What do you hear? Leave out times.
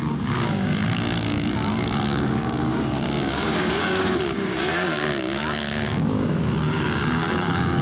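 Single-cylinder 230cc four-stroke dirt bike engines (Nacional 230cc class: Honda CRF230 and Yamaha TTR230) running under throttle over the jumps, the pitch rising and falling as the riders open and close the throttle, with a few abrupt changes in the sound.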